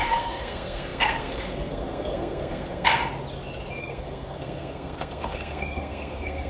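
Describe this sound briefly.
Hand-pumped caulking gun laying a bead of urethane windshield adhesive.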